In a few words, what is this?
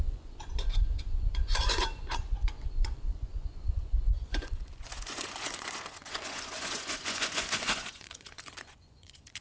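plastic packet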